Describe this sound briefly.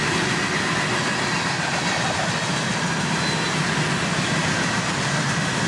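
Union Pacific freight trains rolling past: a steady rumble and clatter of steel wheels on rail.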